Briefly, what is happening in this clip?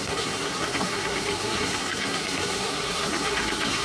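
HO scale model train running past, a Pennsylvania Railroad steam locomotive with its cars.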